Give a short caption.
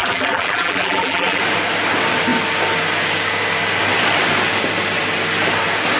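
Numatic Henry 160 canister vacuum cleaner running steadily while its floor tool is pushed back and forth over carpet, with a couple of light knocks from the tool.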